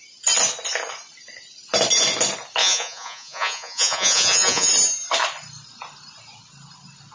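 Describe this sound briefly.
Metal hand tools and engine parts clinking and knocking in a series of sharp, irregular clinks as a motorcycle engine is worked on by hand.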